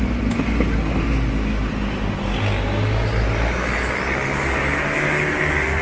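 Ice speedway motorcycles racing, their single-cylinder engines running hard together. The pitch shifts as the riders lap the oval.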